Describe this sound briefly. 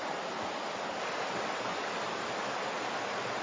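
Steady rushing and splashing of a snowmelt mountain stream that is running unfrozen.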